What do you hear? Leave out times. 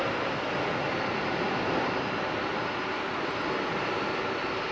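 Boeing 747-8 freighter's GEnx jet engines at takeoff power.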